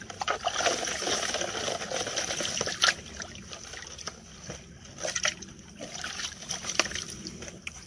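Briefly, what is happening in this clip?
Gold pan being worked in water: sloshing and trickling as dirt is washed down to the concentrate.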